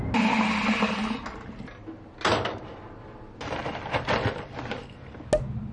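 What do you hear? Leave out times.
Kitchen handling sounds of making a herbal infusion.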